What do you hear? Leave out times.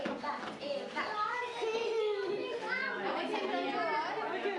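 Indistinct chatter of several voices at once, children's high voices among them, with no clear words.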